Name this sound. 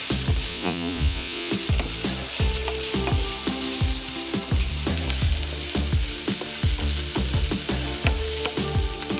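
chopping, frying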